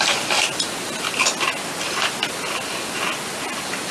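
Crinkly chip bag crackling in sharp, scattered bursts as a hand rummages inside it for chips.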